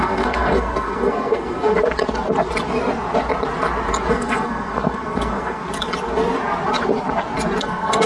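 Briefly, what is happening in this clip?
Close-miked mouth sounds of soft, sticky taro paste and mochi being chewed.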